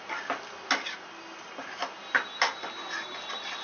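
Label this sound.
ladle stirring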